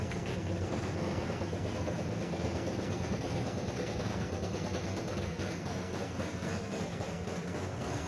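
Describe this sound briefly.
A loud vehicle engine running with a rapid, rattling exhaust beat.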